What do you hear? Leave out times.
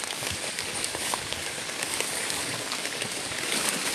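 Steady rain falling on leaves and undergrowth, a continuous hiss with a few short crackles scattered through it.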